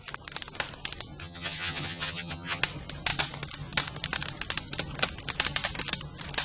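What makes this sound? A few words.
crackling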